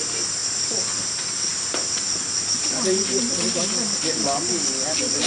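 Steady, high-pitched insect chorus: a continuous shrill buzz of many insects. Faint talking comes in from about two and a half seconds in.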